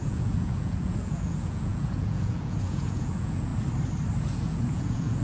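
Steady wind rumble buffeting the microphone, with a thin, even high hiss above it.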